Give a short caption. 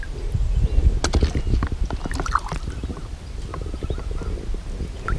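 Water lapping and sloshing around a wading angler, with a few small splashes and drips as wet hands handle a caught tilapia and the fishing rod, over a low steady rumble.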